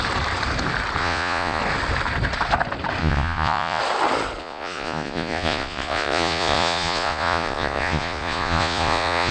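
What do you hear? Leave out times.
Mountain bike rolling fast down a loose, stony dirt trail: a steady crunch and rumble of knobby tyres on gravel and rock, with many small knocks and rattles from the bike over bumps.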